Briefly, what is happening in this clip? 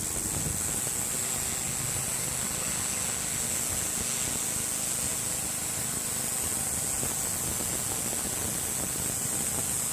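Excell 3100 PSI gas pressure washer running steadily.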